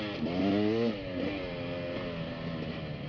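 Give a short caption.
Dirt bike engine revving, its pitch rising and falling over and over as the throttle opens and closes.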